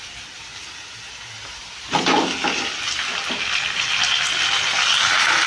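Chopped tomatoes tipped into a hot oiled kadhai of browned onions, landing with a sudden loud plop about two seconds in, then the oil sizzling and growing steadily louder as they start to fry.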